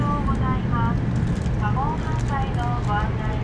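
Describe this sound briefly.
Steady low rumble of a Shinkansen bullet train running at high speed, heard from inside the passenger cabin.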